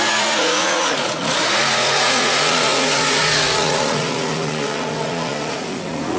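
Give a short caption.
Supercharged V8 of a first-generation Camaro drag car launching off the line and running at full throttle down the drag strip.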